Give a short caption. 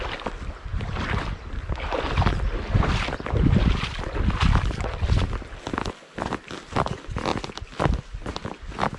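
Hiking boots splashing through a shallow river crossing over the sound of running water, the steps coming irregularly, and later footsteps on a dry dirt trail.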